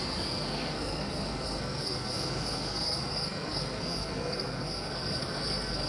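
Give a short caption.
Two coupled GWR Class 802 bi-mode express trains slowing into a station platform: a steady rumble of wheels and running gear.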